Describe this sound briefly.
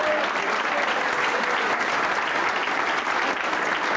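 A roomful of people applauding steadily, a dense run of hand-clapping.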